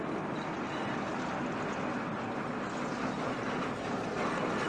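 Train running along the track close by: a steady, loud rumble and rattle of wheels on rails.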